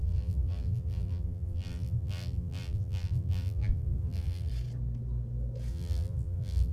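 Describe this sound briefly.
Merkur 34G double-edge safety razor with a Wilkinson Sword blade scraping through stubble and shave-cream lather in a series of short, irregular strokes. A steady low hum runs underneath.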